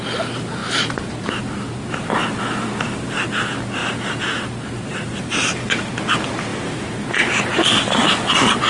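A five-month-old baby grunting and breathing noisily, in short wheezy puffs. They come more often and louder in the last couple of seconds.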